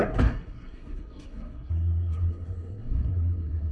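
A battery lead being plugged into a small electric outboard motor's wiring, heard as a sharp snap or knock just after the start, followed from about halfway by a low, steady hum.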